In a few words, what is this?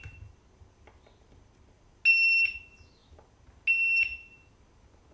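multimeter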